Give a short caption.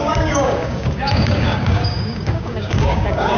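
A basketball bouncing on a gym's wooden floor during play, irregular sharp knocks echoing in the hall, with players' and spectators' voices calling out over it.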